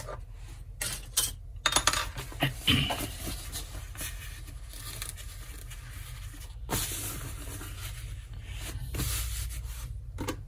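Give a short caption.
Fabric being handled and marked with a pencil and plastic ruler on a worktable: scattered rustles, scrapes and light clicks.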